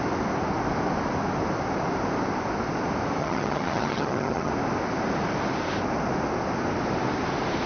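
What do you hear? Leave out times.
Steady rush of water from a 200-metre waterfall.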